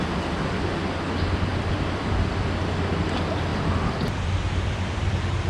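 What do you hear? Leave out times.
Steady background rumble with a low hum, traffic on the overhead road bridge, mixed with wind on the microphone; a few faint clicks.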